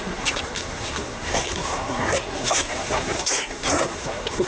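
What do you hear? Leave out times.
Close-miked chewing and biting of braised pork belly: a steady run of wet mouth clicks and smacks, with a few louder ones scattered through.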